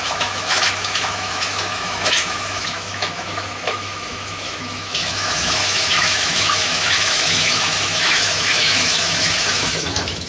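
Water running from a kitchen tap into a stainless steel sink as hands are soaped and rinsed under the stream, with a few short splashes. The water is louder through the middle as the hands work in the stream, then stops near the end as the tap is shut off.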